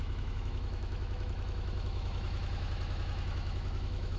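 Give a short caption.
Honda NC750XD's 745 cc parallel-twin engine started: a quiet hum and a few clicks.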